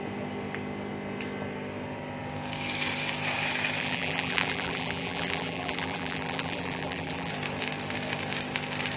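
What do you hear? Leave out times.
Potato and paneer tikki patties sizzling in hot oil in a frying pan.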